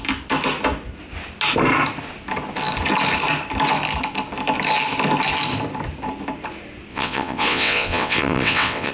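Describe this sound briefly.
A socket ratchet clicking in repeated quick runs, with short pauses, as it backs off the 10 mm nuts holding an engine's air box.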